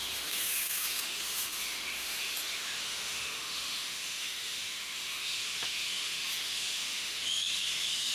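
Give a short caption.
Steady background hiss.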